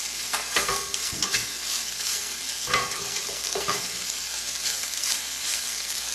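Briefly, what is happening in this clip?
Broccolini sizzling in hot olive oil in a nonstick sauté pan, with a spatula scraping and knocking against the pan at irregular moments as the stalks are tossed.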